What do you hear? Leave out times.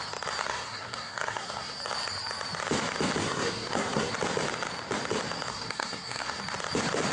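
Dense barrage of firecrackers and ground and rooftop fireworks.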